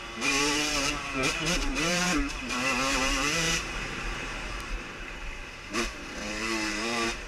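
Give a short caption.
Enduro dirt-bike engine revving up and down over and over as the rider works the throttle.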